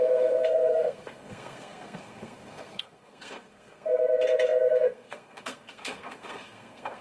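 Telephone ringing twice, each ring about a second of warbling two-tone trill, the rings about four seconds apart. A few clicks and knocks come between the rings and after them.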